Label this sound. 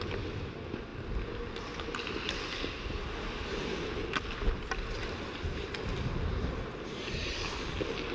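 ice skates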